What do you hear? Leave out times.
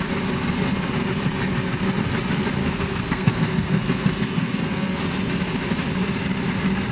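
Freight train cars rolling past close by: a steady rumble and rattle of steel wheels on the rails, with a few louder clanks.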